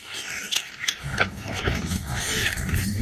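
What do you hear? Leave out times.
Close-miked eating sounds: wet chewing, sucking and smacking on a chicken drumstick, with many sharp mouth clicks and repeated hissy slurps.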